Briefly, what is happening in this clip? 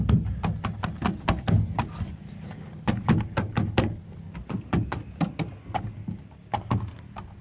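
An irregular run of knocks and taps.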